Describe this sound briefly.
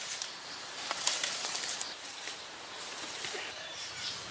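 Hands working wet mud clay: irregular soft pats, presses and scrapes as slabs are set and smoothed, with a few sharper taps.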